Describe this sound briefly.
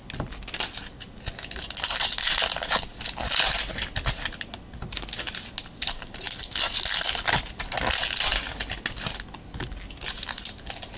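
Foil trading-card pack wrappers being torn open and crinkled by hand, in repeated short rustling bursts.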